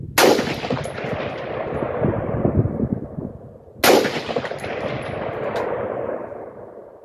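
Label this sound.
rifle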